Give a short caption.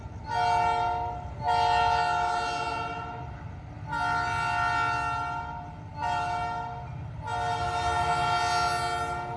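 Air horn of a Florida East Coast SD40-2 diesel locomotive blowing a chord of several notes in repeated long and short blasts, the pattern sounded for grade crossings, growing louder as the train approaches. A low rumble of the train runs underneath.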